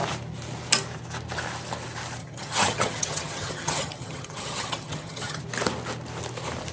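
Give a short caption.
Rustling and crinkling of a nylon fly-fishing vest being handled as a flat pouch is pushed into one of its zippered front pockets.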